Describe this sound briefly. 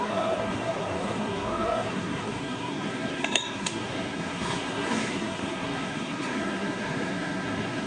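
Steady roar of forge-shop machinery with a constant hum under it, and a few isolated sharp knocks.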